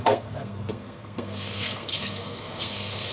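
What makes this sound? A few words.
water tap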